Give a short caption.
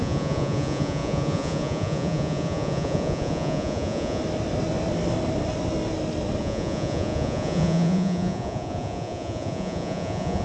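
Yamaha YXZ1000R side-by-side's three-cylinder engine running under load while the machine speeds up along a dirt trail.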